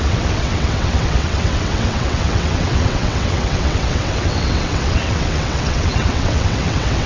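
Steady, even background noise with no distinct sounds in it: outdoor hiss and rumble on the microphone.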